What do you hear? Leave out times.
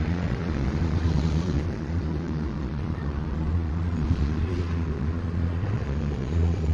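Street traffic: vehicle engines running nearby over a steady roar of passing traffic, with a low engine hum throughout.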